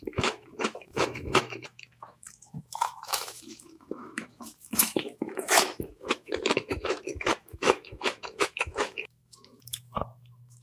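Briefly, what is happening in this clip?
Close-miked eating sounds: chicken being bitten and chewed.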